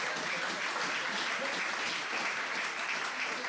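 Audience applause, breaking out suddenly and thinning near the end.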